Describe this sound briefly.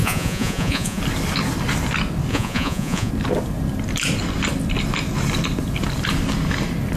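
Close-miked chewing of a mouthful of food.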